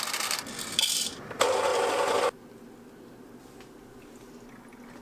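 Whole coffee beans poured from a bag into a plastic container, rattling, then a louder rushing burst of about a second that stops abruptly. A quieter steady hiss follows from about two and a half seconds in.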